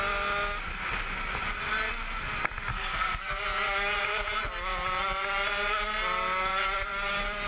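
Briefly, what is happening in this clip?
80cc two-stroke shifter kart engine heard on board at racing speed, its pitch climbing hard and dropping back at each gear change.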